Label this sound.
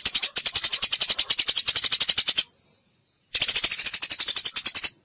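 sparrow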